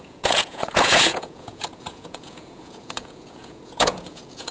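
Close handling noise on a workbench: a few scrapes and knocks, the loudest a scrape about a second in and a sharp knock near four seconds, with small clicks between.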